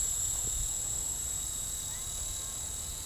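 Small remote-control camera helicopter's electric motors whining in a steady high tone as it climbs away, growing slightly fainter, with wind rumbling on the microphone.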